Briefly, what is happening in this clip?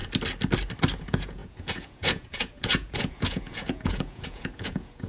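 Small bolts being turned in by hand into the metal mounting bracket of an All American 5005 Gen 2 blade-sharpening jig: a quick, irregular run of light metallic clicks and ticks.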